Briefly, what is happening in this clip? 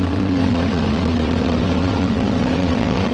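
Hyundai 480LC excavator's diesel engine running steadily under load, heard from the cab, its note stepping up and down a little as the hydraulics swing the boom and work the bucket.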